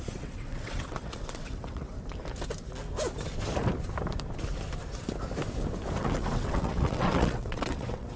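Handling noise: cloth rubbing and brushing against the microphone, with irregular small knocks and clicks and a low rumble throughout.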